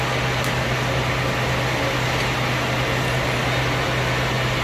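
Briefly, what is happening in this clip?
Steady low hum and hiss of a running household appliance such as a fan, unchanging throughout.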